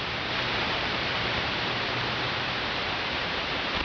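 Steady hiss of shortwave static from a software-defined radio's audio output. No AM broadcast station is heard in it: the AM bandstop filter in line before the RTL-SDR dongle is keeping the broadcast image out.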